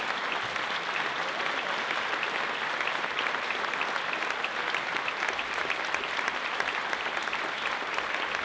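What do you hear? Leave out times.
Concert hall audience applauding steadily, many hand claps blending into a dense, even patter.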